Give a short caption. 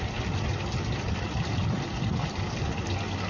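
Water running and trickling steadily at a low level.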